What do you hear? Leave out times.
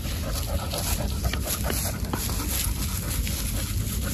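A dog panting, faint.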